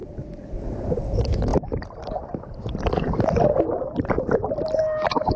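Seawater sloshing and gurgling over the GoPro HERO5 Black's built-in microphone as the camera is dipped in the surf, heard as a muffled rumble with many scattered knocks and crackles.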